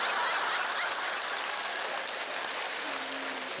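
Theatre audience laughing and applauding after a punchline, the applause loudest at the start and slowly dying away.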